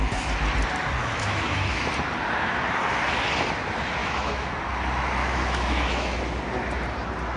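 Passing road traffic: a steady rush that swells and fades every couple of seconds.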